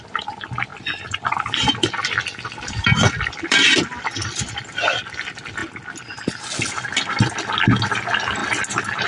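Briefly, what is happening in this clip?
Curry bubbling and being stirred and ladled in a metal wok, a wet sloshing noise with clinks of utensils on metal.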